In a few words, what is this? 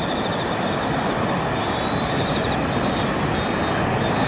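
wind and surf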